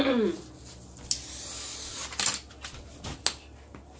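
Brittle ribbon candy being handled and broken by hand: about a second of rustling, then several sharp clicks and snaps.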